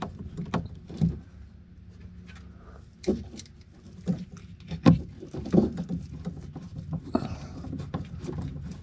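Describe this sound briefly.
Hands-on work on a dashboard part: irregular clicks, knocks and rattles of a new AC modulator being screwed in and plugged in, over a faint steady hum.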